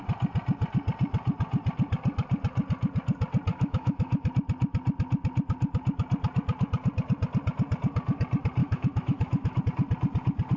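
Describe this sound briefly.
Kawasaki-powered Commuter TE390 three-wheeler idling steadily, its exhaust beating in a rapid, even pulse.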